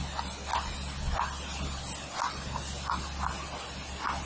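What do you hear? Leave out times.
Chalk tapping and scraping on a blackboard as numbers are written, a string of sharp, irregularly spaced taps over a steady low hum.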